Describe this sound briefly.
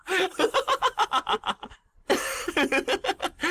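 A man's voice laughing scornfully in three long bouts of quick, repeated ha-ha pulses, with short breaks between them.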